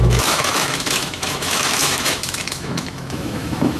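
Crinkling of an empty foil chip bag being handled: scattered crackles, loudest about two seconds in, that thin out to near quiet toward the end.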